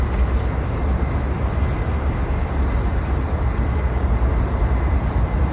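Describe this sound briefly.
Outdoor background noise: a steady low rumble.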